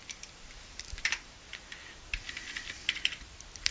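Light, irregular keystrokes on a computer keyboard, a scattering of separate taps that come more thickly in the second half.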